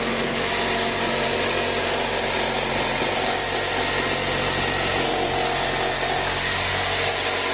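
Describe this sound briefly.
Corded jigsaw running steadily as its blade saws through a thick solid-wood worktop.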